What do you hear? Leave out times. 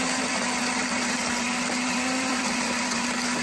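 Countertop blender running steadily at one speed, blending coconut cream into a thin white liquid: an even motor whir with a constant low hum and no change in speed.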